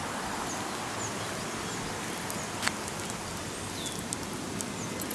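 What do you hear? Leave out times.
Outdoor rural ambience.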